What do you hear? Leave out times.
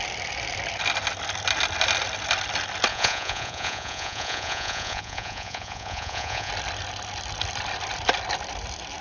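Die-cast metal toy city bus pushed by hand along a rough, mossy stone ledge: a steady rolling rumble and scrape from its wheels, with a few sharper clicks.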